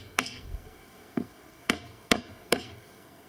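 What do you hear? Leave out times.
Small hammer driving a nail into a joint of a pallet-wood frame: about nine sharp taps in three quick groups of three.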